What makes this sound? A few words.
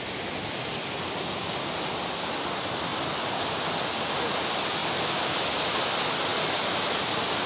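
river rapids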